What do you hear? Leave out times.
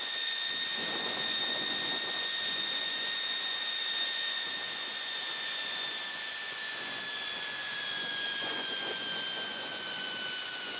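Zip-line trolley pulleys running along the steel cable, making a high whine with several overtones.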